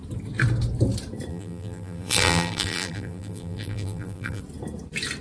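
Kitchen handling sounds as cooked greens are moved from a wok into a glass dish: one sharp clatter about two seconds in, with lighter knocks and clicks before and after it.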